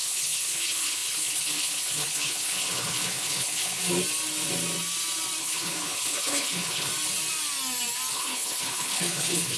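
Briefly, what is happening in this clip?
Electric grinder grinding fiberglass, running steadily. Its motor whine dips and recovers several times as the disc bears into the work.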